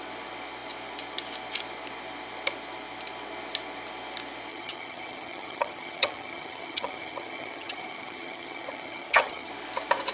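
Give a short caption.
Scattered small metal clicks and clinks from a brass pin-tumbler lock cylinder (an Ilco with a Kwikset keyway) being handled and worked with its key, a few of them louder, over a steady faint hiss.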